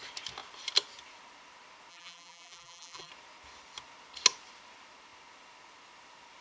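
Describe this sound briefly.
Sharp, irregular clicks and taps of a clear plastic loom and rubber loom bands as the bands are stretched onto the loom's pegs.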